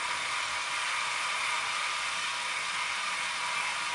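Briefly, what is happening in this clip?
Cordless drill running at a steady speed with a steady whine, driving a motorcycle wheel round through a rubber disc for a light finishing skim of its brake drum on a milling machine.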